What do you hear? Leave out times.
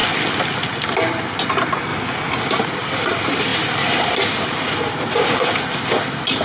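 Black plastic garbage bags rustling and crinkling in irregular short crackles as a long-tailed macaque rummages through them for food.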